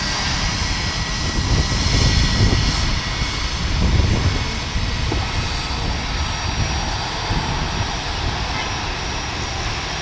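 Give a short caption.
Jet engines of an Airbus A320-family airliner: a steady high whine over a deep rumble.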